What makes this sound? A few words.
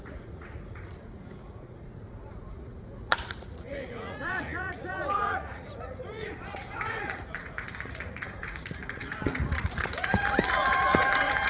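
baseball bat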